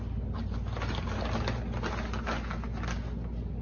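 A large sheet of protective paper crinkling and rustling as it is spread out and tucked under the work.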